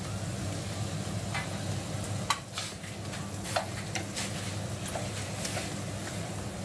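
Tofu sisig sizzling in a stainless steel frying pan as a wooden spatula stirs it, with a few sharp taps and scrapes of the spatula against the pan.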